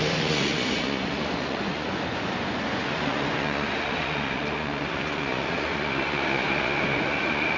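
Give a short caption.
Steady city street noise of traffic passing by, with the low hum of vehicle engines rising and falling.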